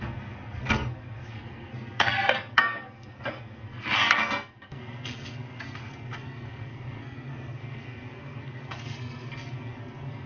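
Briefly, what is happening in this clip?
Kitchen sounds over a steady low hum.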